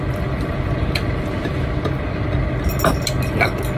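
Small clinks and clicks of fingers picking fish off a ceramic plate while eating, over a steady low hum, with a brief louder sound about three seconds in.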